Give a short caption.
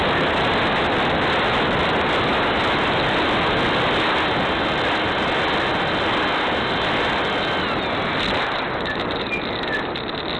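Habu RC jet's electric ducted fan heard from a camera on the airframe: a loud rush of air with the fan throttled back on the approach, dropping quieter as the model touches down and rolls on the runway.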